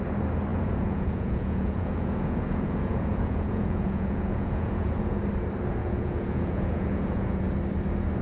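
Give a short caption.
Linhai 500 ATV's single-cylinder four-stroke engine running steadily while the quad cruises along a paved road, a constant drone with only slight drift in pitch.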